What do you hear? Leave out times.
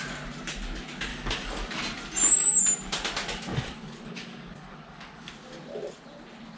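Pigeons flapping their wings in a loft as they are caught by hand.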